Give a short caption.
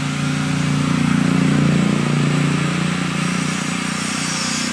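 Road traffic.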